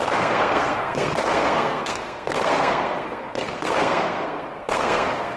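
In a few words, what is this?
fireworks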